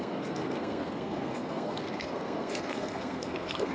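Shallow ocean surf washing over sand, a steady hiss of moving water with the foam fizzing in many small scattered pops.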